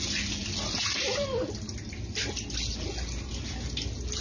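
Water running and splashing while a wet dog is bathed and scrubbed by hand on a concrete floor, with a few louder splashes.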